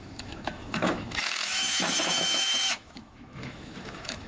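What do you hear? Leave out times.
Cordless electric screwdriver with a Torx bit backing out the cover-plate bolts of a Bafang e-bike hub motor.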